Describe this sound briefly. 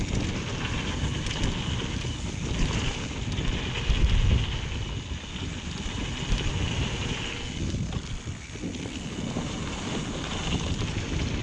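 Wind rushing over the microphone and mountain-bike tyres rolling fast over a dirt trail, with the rattle of the bike over the ground.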